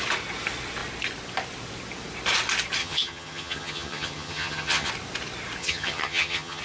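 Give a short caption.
Paper fast-food wrappers crinkling and rustling as they are handled, in scattered bursts of crackles and clicks.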